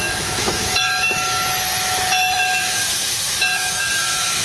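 An 1890 Porter 0-4-0 steam locomotive hissing steam steadily, with faint whistling tones in the hiss and a brief pulse about every second and a half.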